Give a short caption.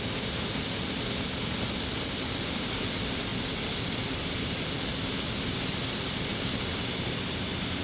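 Sky Ranger ultralight's engine and propeller running steadily on landing approach, heard from inside the cockpit with heavy wind rush.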